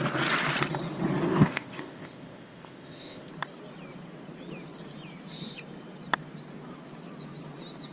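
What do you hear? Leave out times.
Indo-Pacific tarpon splashing and thrashing in the shallows at the bank as it is landed by hand, in several noisy bursts.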